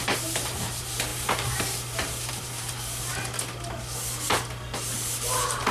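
Whiteboard eraser rubbing across a whiteboard, a steady scrubbing hiss broken by a few light knocks.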